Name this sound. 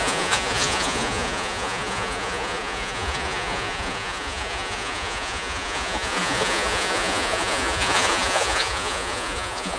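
surf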